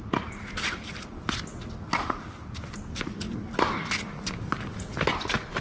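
Tennis rally on a hard court: sharp pops of racket strings striking the ball and the ball bouncing, a hit every second or so, the loudest near the start, halfway through and near the end, with tennis shoes scuffing and shuffling on the court between shots.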